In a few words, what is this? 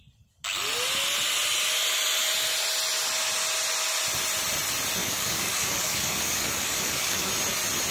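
angle grinder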